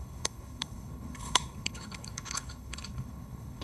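Computer mouse and keyboard clicks while editing: a few separate sharp clicks, the loudest about one and a half seconds in, then a quick run of softer clicks.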